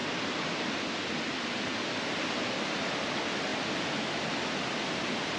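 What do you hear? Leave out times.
Steady rush of a fast-flowing rocky jungle stream, the water cascading among boulders.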